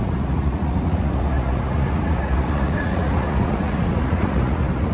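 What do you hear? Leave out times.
City street traffic noise: a steady rumble of vehicles on the road, with a low hum underneath.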